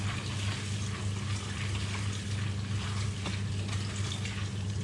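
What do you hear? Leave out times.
Tap water running into a kitchen sink while something is washed.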